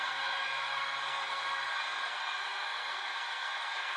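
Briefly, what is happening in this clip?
H0-scale Roco EDK 750 model railway crane in operation, its boom being lowered, with a steady mechanical whirring throughout.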